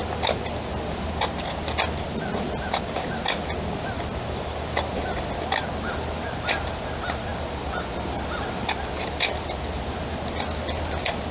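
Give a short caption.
Scissors snipping through thin cardboard.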